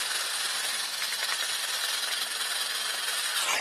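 A stacked 3D-printed plastic LEGO sorter being shaken to sift bricks, with the trays rubbing and scraping against each other and the LEGO pieces shifting inside as a steady hiss. The sound cuts off suddenly just before the end.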